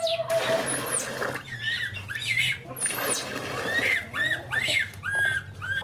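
A pet monkey giving many short, high calls that rise and fall in pitch, over the splash of water being poured into a plastic tub.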